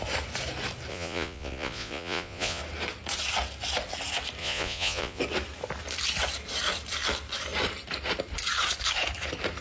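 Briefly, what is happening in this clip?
Thick, fluffy freezer frost being scraped.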